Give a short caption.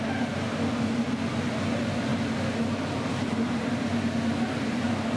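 Dirt track race car's engine running steadily on a chassis dynamometer, a loud, even drone that holds one pitch without revving.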